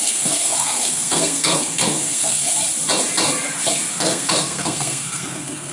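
Char kway teow noodles sizzling in a steel wok over a gas burner, with a metal spatula scraping and knocking against the wok as the noodles are stirred. The sizzle fades off near the end.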